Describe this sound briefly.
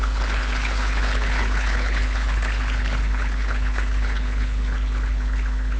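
Audience applauding.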